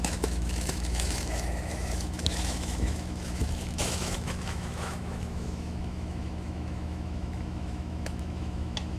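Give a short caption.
Handling noises of a plastic molasses jug and cup being worked over a compost-tea reservoir.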